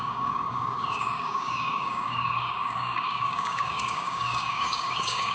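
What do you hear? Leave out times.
Steady, even drone of a chorus of 13-year periodical cicadas of the Great Southern Brood.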